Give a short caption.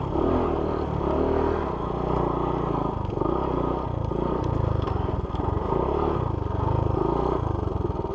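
Honda CT90's small single-cylinder four-stroke engine running under load on sand, its pitch rising and falling with the throttle.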